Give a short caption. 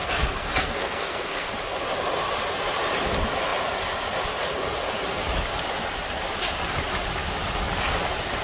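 Hurricane-force wind and wind-driven rain in a hurricane's eyewall, a loud continuous rushing noise.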